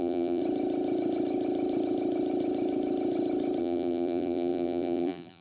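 VAF Instruments B5025 flowmeter running on compressed air for a function test: a steady loud whirring hum with fine rapid ticking and air hiss as the air drives the meter. A little before the end the air is shut off and the sound falls away quickly.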